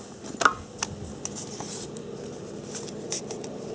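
Bowser HO-scale 4-8-2 model steam locomotive running, its electric motor and gearing giving a steady low hum. A few sharp clicks come about half a second in.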